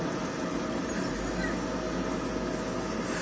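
Salon hood hair dryer running with a steady whir and a constant hum, loud enough that the person under the hood can't hear speech. A low rumble swells about a second in.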